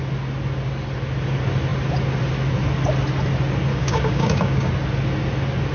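Water boiling in the steel inner pot of an electric pressure cooker, a steady hiss over a low hum, with light knocks of glass jars being set into the pot just after the start and again as a short cluster about four seconds in.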